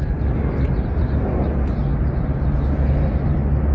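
Steady low rumble under outdoor background noise, with a few faint clicks.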